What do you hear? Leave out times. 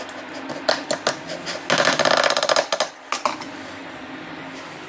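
Metal spoon scraping and clattering against a plastic bowl while stirring sauce into shredded chicken, with a few sharp clicks.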